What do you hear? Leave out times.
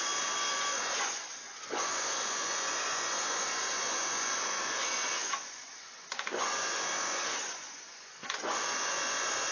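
The electric motor and hydraulic pump of a 5-ton electric log splitter, converted to a forge press, running with a steady whine in four spells. It stops and starts between spells as the ram drives the dies closed and begins to open them again.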